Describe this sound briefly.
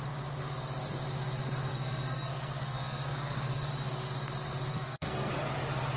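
Diesel-hauled express train running, heard from on board: a steady low drone under the rushing noise of the wheels on the rails.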